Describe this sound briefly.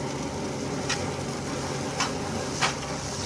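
Large pan of fried rice being stir-fried over a steady sizzle, with scattered sharp clicks and scrapes of the spatula against the pan.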